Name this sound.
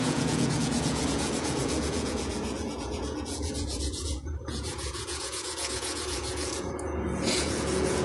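pastel rubbing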